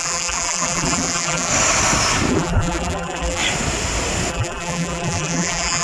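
City street traffic: buses and cars going by, with wind buffeting the microphone.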